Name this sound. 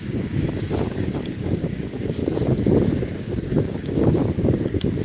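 wind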